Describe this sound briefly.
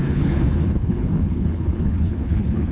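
Racing kart engine heard from onboard at race pace.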